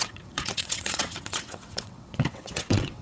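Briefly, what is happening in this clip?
Hard plastic trading-card cases clicking and clacking against each other as a hand sorts through them in a cardboard box.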